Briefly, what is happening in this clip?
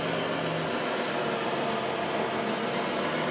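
Radio-controlled scale construction machines running: their motors and hydraulic pumps make a steady mechanical whirr, with faint whines that slide in pitch now and then.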